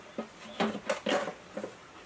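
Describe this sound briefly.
Hands fitting metal parts onto a small petrol engine: scattered clicks and light knocks of metal on metal.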